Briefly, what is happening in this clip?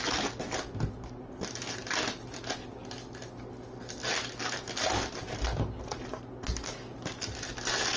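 Foil trading-card pack wrappers crinkling and being torn open by hand.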